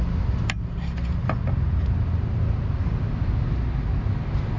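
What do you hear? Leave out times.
Steady low rumble like a running engine.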